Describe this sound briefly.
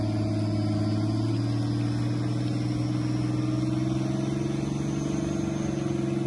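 Off-road 4x4's engine running under load at fairly steady revs.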